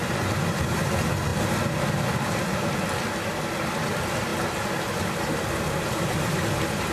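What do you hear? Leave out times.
Sea waves washing in over the shore rocks.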